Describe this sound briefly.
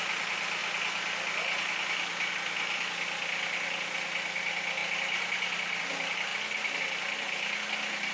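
John Deere compact tractor engine running steadily at idle, with a steady high whine over it.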